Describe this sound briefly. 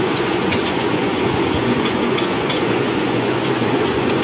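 Mango malpua deep-frying in a wok of hot oil, a steady sizzle, with a few sharp clinks of a perforated metal skimmer against the pan.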